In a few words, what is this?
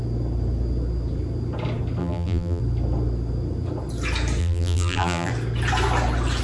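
water splashing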